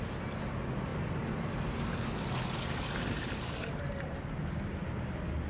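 Water poured from a steel jug into a large aluminium pot of soaked basmati rice, a steady gushing splash that eases off about three and a half seconds in.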